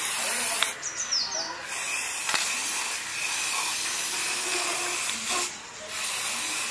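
Aerosol spray-paint can hissing in long spurts, cutting off briefly about a second in and again about five and a half seconds in.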